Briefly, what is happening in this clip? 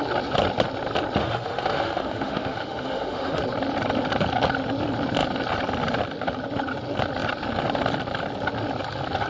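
Plarail toy train's small battery-powered motor and gearbox whirring steadily as it runs along plastic track, heard close up from a camera riding on the train, with a few sharp clicks as it crosses track joints.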